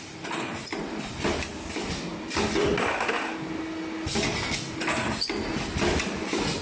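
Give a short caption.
Automatic wire ring-forming and butt-welding machine running through its cycle: wire feeding through the rollers.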